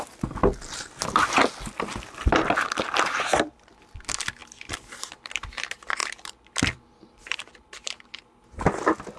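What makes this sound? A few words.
plastic wrap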